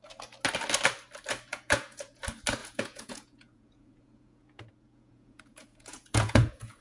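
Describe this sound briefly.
Plastic VHS cassettes and cases being handled.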